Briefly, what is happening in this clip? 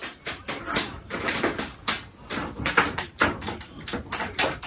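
Cat teaser wand toy swished and tapped across a tatami mat.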